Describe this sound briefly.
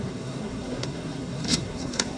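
A few light, sharp clicks of small screws and standoffs being handled and fitted against a carbon fiber drone frame.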